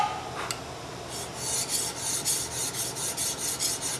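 An 8-inch file draw filing the flat of a steel flintlock longrifle barrel to take off the milling marks. Two sharp metallic clinks come near the start, then after a short lull the file rasps in quick back-and-forth strokes, several a second, sliding along the metal without being lifted.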